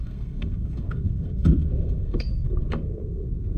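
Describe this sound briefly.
Low, steady rumble of wind and water on the microphone of a fishing kayak, with scattered clicks and knocks of rods and gear being handled on the hull.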